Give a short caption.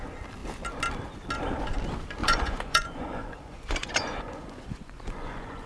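Irregular clicks, knocks and rustling from moving about and handling camera gear.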